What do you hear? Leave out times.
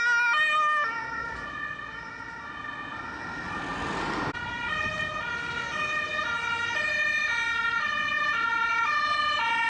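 A steady background rumble.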